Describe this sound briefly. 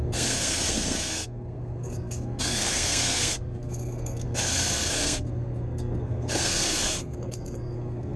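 Motor-driven wire brush wheel of a key machine running with a steady hum.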